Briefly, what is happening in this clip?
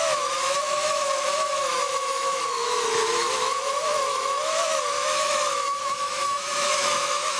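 Quadcopter drone's electric motors and propellers whining in flight over a steady hiss, the pitch rising and falling as the throttle changes.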